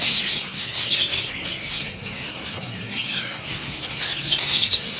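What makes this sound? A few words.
budgerigar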